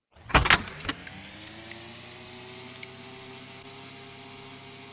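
A machine hum spinning up to speed, with two sharp clicks in the first second, then settling into a steady low hum; another loud click at the very end.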